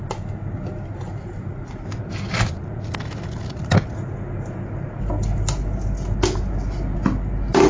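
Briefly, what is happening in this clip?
Handling sounds of hard plastic parts and a vacuum-cleaner HEPA filter on a countertop: scattered sharp clicks and knocks.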